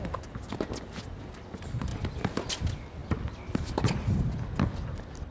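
Tennis ball being played on a hard court: a series of sharp racquet strikes and ball bounces, spaced about a second apart, with shoe scuffs and footsteps from a player running.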